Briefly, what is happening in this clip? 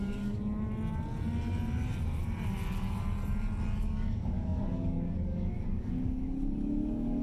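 Stock Lexus RC F's 5.0-litre V8 heard from inside the cabin while lapping a track at speed, its pitch climbing several times under hard acceleration and dropping back between pulls, over steady road noise.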